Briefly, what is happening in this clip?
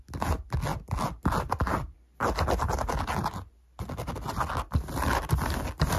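Fast, aggressive scratching and rubbing right at the microphone, a dense run of quick strokes broken by a few sudden short gaps.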